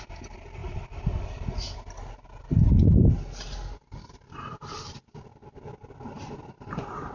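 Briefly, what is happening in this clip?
A car driving.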